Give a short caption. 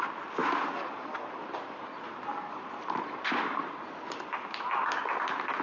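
Outdoor tennis-court ambience between points: a steady background of distant voices, with scattered sharp knocks and clicks.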